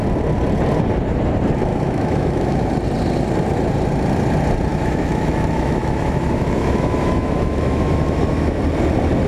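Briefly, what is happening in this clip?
Go-kart engine running hard, heard from onboard the kart: its pitch climbs slowly as it accelerates and drops back as it slows for corners, a few times over.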